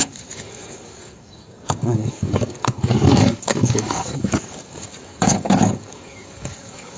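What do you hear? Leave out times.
Beehive parts being handled, several sharp knocks and scraping bursts of wood and metal as a hive is worked open, over a faint buzz of honeybees.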